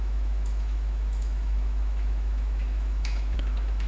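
A few sparse, faint computer keyboard clicks, spaced roughly a second apart, over a steady low hum.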